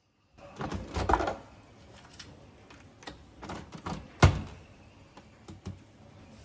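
Clicks and knocks of a double-walled glass mug being set down and positioned on an espresso machine's metal drip tray. There is a busy cluster of handling noise about a second in, scattered clicks after it, and one sharp knock about four and a half seconds in.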